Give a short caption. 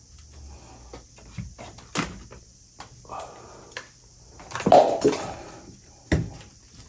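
Scattered knocks and clanks of hands and tools handling a main water shut-off valve and its copper pipe.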